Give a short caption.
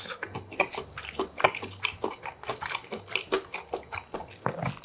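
Close-miked chewing and crunching of steamed and braised stingray, many quick wet bites and clicks.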